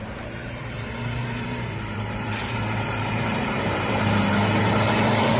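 Ford Ranger 2.2-litre four-cylinder turbodiesel with a downpipe and straight-pipe exhaust driving past. Its steady exhaust drone grows louder as it approaches, is loudest near the end, then begins to fade.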